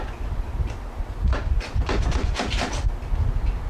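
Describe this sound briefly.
A knife cutting through a foil-wrapped rack of cooked baby back ribs on a tray.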